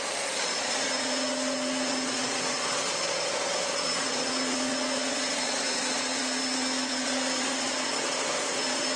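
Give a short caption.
Hoover Smart Pets SM1901 bagless upright vacuum cleaner running steadily on a hard floor: a steady whine over rushing air.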